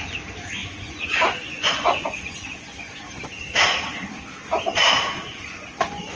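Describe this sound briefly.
Country chickens clucking and calling.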